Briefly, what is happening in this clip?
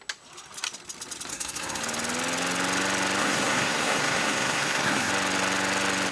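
Briggs & Stratton Quantum walk-behind lawn mower engine cold-started on the choke without starting fluid: a few sharp clicks.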